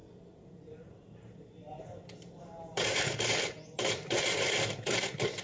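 Hanabishi electric blender switched on about halfway through, chopping kiwi slices with water in its glass jar. It starts abruptly and runs loudly in stretches with brief stops, the first blend of the fruit.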